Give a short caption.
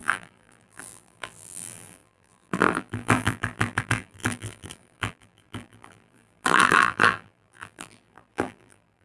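Plastic shotgun shell hulls and wads being handled on a cardboard-covered table: scattered clicks, taps and light scrapes.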